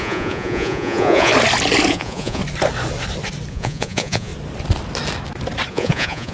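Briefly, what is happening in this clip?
Hands patting and wiggling handfuls of wet sand onto a sand pile: a run of quick, sharp pats.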